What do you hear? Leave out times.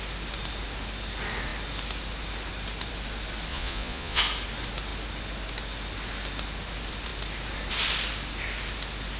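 Computer mouse button clicked over and over.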